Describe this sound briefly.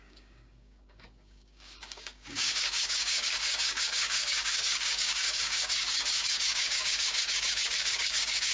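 Sandpaper rubbed by hand over the filled wooden nose of a model jet fuselage.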